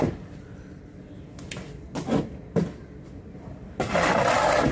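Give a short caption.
A shovel scraping over a cement floor as it scoops up wet buffalo dung, two longer scrapes, with a few short sharp knocks in between as loads are tossed into a steel wheelbarrow.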